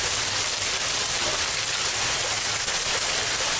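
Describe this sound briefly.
Steady rain falling, an even hiss with scattered individual drop hits.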